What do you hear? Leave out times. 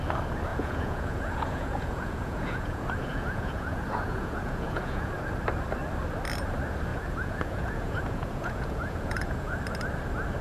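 Steady outdoor background noise beside a wide, flowing river.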